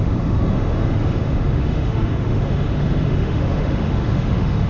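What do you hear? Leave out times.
Street traffic.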